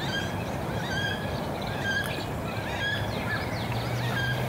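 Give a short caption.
Wood ducks calling.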